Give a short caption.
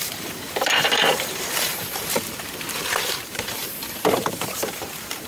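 Scattered clicks and knocks of bamboo poles being handled among lotus plants.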